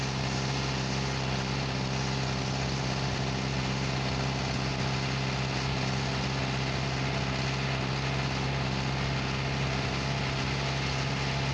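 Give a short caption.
Engine of the vehicle carrying the camera running at an even pace while driving, a steady low engine note over constant road and wind noise.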